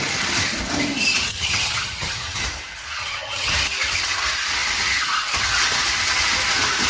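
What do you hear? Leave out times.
Small remote-control stunt car's electric motor whirring as it drives.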